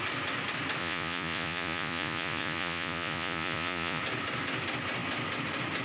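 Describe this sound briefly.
HMT 2511 tractor's diesel engine idling steadily, an even, unbroken chugging.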